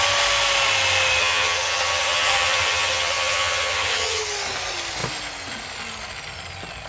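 Angle grinder starting up and cutting into a metal motorcycle gear lever: a loud hiss of disc on metal over the motor's steady whine. About three and a half seconds in it is switched off, and the whine falls away as the disc spins down.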